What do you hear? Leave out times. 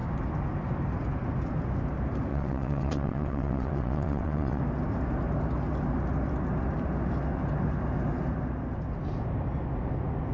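Steady cabin noise of a Boeing 737 MAX 9 at cruise: the even rush of airflow and the CFM LEAP-1B engines, heard inside the cabin. A few faint light clicks.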